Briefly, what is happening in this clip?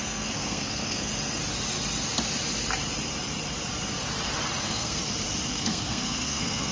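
Steady hissing machine noise from a running PP plastic tube extrusion line, with a few sharp clicks scattered through it.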